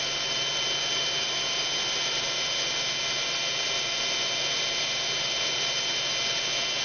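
AN/GRC-106 amplifier's cooling fan running steadily, a constant rush of air with a faint high whine.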